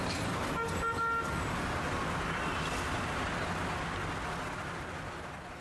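Road traffic din from a jam of cars and buses, with a car horn sounding briefly about a second in. The sound fades out near the end.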